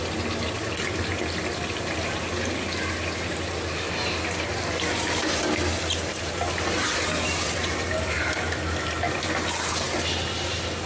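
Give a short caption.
Raw chicken pieces dropped one at a time into wet spiced masala in an aluminium pot, the masala sizzling, with scattered knocks and scrapes of a wooden spatula against the pot.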